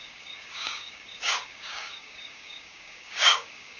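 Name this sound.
breathing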